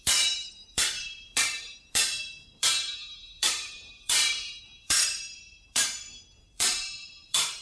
Soundscapes > Urban
Säbel Kampf / Saber fight
Säbel Kampf mit echtem Kung Fu Säbel. Saber combat with real kung fu sabers.
kungfu, sword-slash, sword, Knights